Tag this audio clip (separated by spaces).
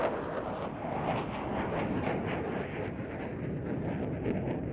aircraft aviation F16 fighter jet military plane